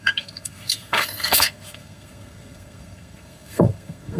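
Short metallic clinks and a knock of tools and parts being handled, with a brief scraping rustle about a second in and a longer one near the end.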